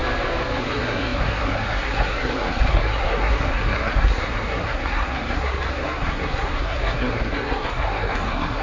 Taitung stadium, Taitung City - Buddhist Puja chanting voice
Walk inside and outside the stadium, Buddhist Puja chanting voice, Binaural recordings, Zoom H4n+ Soundman OKM II